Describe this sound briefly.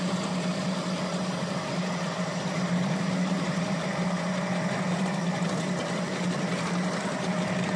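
A 5-inch gauge model Drewry shunter locomotive hauling a loaded train of passenger cars.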